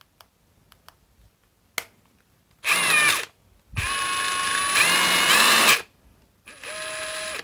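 Parkside Performance PDSSAP 20-LI A1 brushless impact driver running free with no load in four short trigger pulls at different speeds, its motor whine rising in pitch as it spins up. The second and longest run steps up to a higher speed partway through, and the third is slower and quieter. A few light clicks come first.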